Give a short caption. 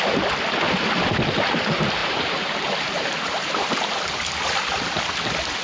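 Water running and lapping around a canoe hull in a shallow, fast river.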